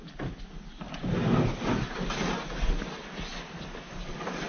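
Wind buffeting the microphone, heaviest in a gust from about a second to two and a half seconds in, with a few light knocks.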